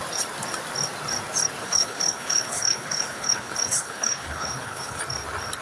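An insect chirping in an even high-pitched pulse, about three chirps a second, over a steady hiss of rain.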